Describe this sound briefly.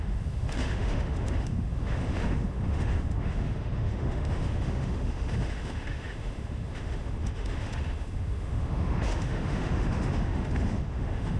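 Mountain bike descending a dry dirt and gravel trail at speed: wind rushing over the microphone, with tyres rolling on the dirt and the bike rattling over bumps in frequent sharp knocks.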